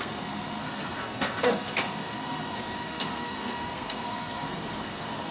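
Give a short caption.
Ampex 2-inch quadruplex videotape machines running, a steady whir with a constant tone.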